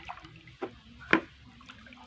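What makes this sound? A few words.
rooster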